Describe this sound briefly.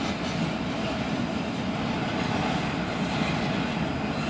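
Intermodal freight trains of container cars rolling past, a steady rumble of steel wheels on rail.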